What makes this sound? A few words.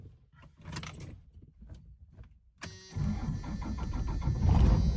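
diesel engine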